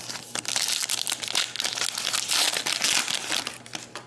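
Wrapper of a 2012-13 Panini Contenders basketball card pack being torn open and crinkled by hand, a dense crackling from about half a second in that dies away near the end.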